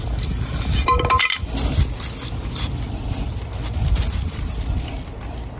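A ripe pineapple being twisted and pulled off its plant by hand: rustling and crackling of the stiff, spiky leaves and handling noise. A cluster of sharp clinking clicks that ring briefly comes a little over half a second in.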